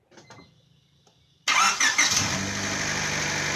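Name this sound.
car engine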